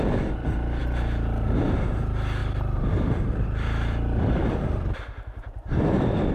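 Honda Grom's small single-cylinder engine running at low revs, with a few brief scuffing noises over it; the engine sound drops about four and a half seconds in, then comes back up.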